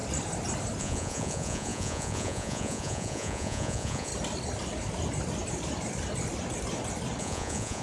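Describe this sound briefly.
A shed full of Shiva DR II rapier looms running at once, weaving linen: a loud, steady mechanical din with a fast, even clatter of picks.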